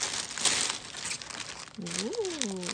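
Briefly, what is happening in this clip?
Plastic packaging crinkling and rustling in quick crackles as a plastic mailer bag is pulled open and a cellophane-wrapped kit is slid out and handled.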